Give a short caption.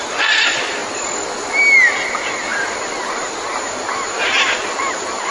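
Assorted bird calls and chirps with short whistled glides over steady natural background noise.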